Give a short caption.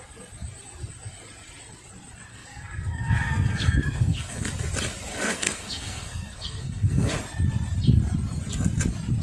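Hand-boring a hole through a bamboo tube.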